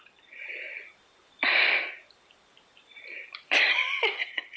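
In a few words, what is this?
cats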